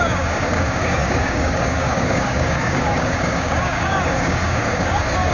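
Tractor-driven grain thresher running steadily while dry crop bundles are fed into its drum: a dense, even rush of straw and grain over the New Holland tractor's diesel engine working under load.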